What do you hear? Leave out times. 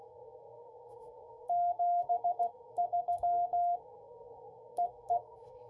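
Morse code (CW) sidetone from an Icom IC-705 transceiver, a single pitched beep keyed into dots and dashes by the VK3IL pressure paddle, in four short groups with pauses between them. Under it runs a steady receiver hiss, narrowed by the CW filter.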